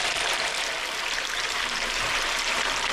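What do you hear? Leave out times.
Batter-coated potato pieces deep-frying in hot oil.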